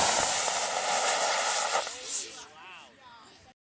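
Model rocket motor igniting with a sudden blast and burning with a loud rushing hiss for about two seconds as the rocket lifts off, then fading away. The sound cuts off suddenly near the end.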